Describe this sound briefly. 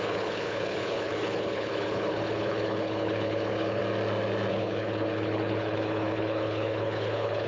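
International Harvester 3788 2+2 tractor's diesel engine running steadily under load, pulling a 13-shank chisel plow.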